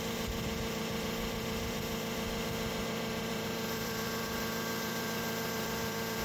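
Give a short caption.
A steady machine hum with several fixed tones that holds at one level throughout.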